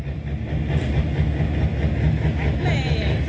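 Rally car engine idling with a steady, deep rumble.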